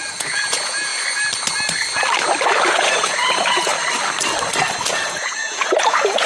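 Water splashing and dripping as a crab-eating raccoon wades and paddles its paws in a shallow stream, with a couple of sharper splashes about five and a half and six seconds in. Behind it is a steady high insect buzz and short repeated chirping calls.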